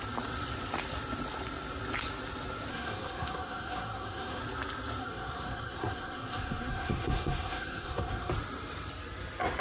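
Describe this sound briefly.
Chicken and kidney-bean curry simmering in a frying pan while it is stirred with a spatula.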